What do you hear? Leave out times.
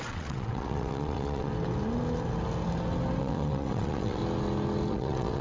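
Cabin noise of a 2023 Dodge Charger R/T under way, its 5.7-litre HEMI V8 and the road noise running steadily.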